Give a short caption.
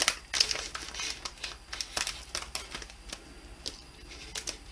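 A foil-backed plastic zip-lock bag being pulled open and handled.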